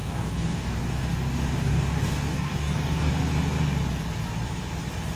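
Scania K340EB coach with an Irizar PB body heard from inside the passenger cabin while under way: a steady low engine drone with tyre and road noise.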